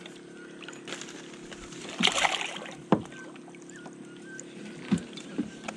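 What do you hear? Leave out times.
A spinning reel whirring as a silver croaker is wound in.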